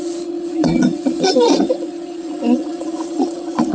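Steady high hum of a small USB fan blowing air into a log stove's fire, with sharp metallic clinks from a stainless steel pot about one and two seconds in.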